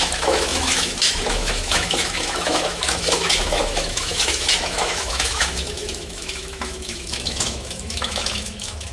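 Hands washing chopped raw goat meat in a steel bowl of water: water sloshing and splashing with many short wet splashes, busier at first and softer from about six seconds in.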